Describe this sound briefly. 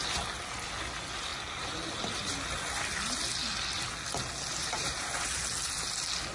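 Beef and sauce sizzling in a wok of hot oil, a steady hiss, while it is stirred.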